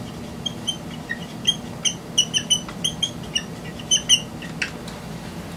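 Dry-erase marker squeaking on a whiteboard while writing, a quick irregular run of short, high squeaks.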